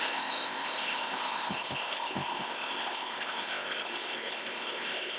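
ORPAT electric mixer grinder running at speed, its motor and blades grinding turmeric into a paste in the steel jar. The steady motor hum dips briefly in pitch near the end.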